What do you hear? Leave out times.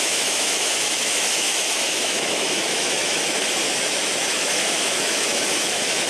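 Magma Monster silver fireworks fountain, a 6-metre ground volcano, hissing steadily as it sprays sparks.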